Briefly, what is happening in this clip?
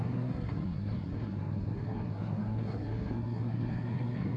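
Yamaha V Star 650 Custom's air-cooled V-twin engine running under way.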